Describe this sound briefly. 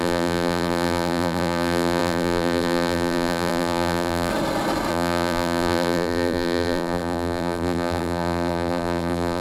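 Handheld gas torch burning with a gentle flame, a steady hiss, as it warms the hub of a motorcycle's rear wheel.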